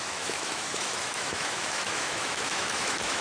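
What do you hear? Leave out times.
Steady rain falling, with many scattered sharp drop ticks close by over the even hiss.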